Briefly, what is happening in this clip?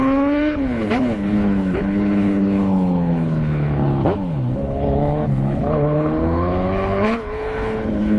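Sport motorcycle engine under way in traffic: its pitch climbs with the throttle and drops sharply at each gear change, several times, over a steady rush of road and wind noise.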